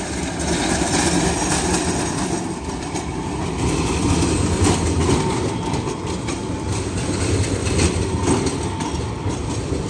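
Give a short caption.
Tram running on its rails.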